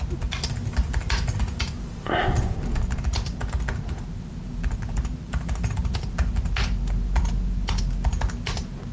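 Typing on a computer keyboard: a quiet run of irregular keystroke clicks at an uneven pace.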